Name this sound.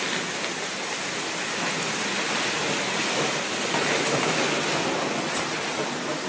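rain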